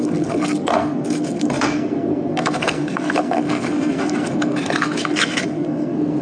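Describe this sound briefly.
Cardboard box and plastic packaging being handled: scrapes, crinkles and clicks as the box is opened and its bagged contents are moved about. A steady low hum runs underneath.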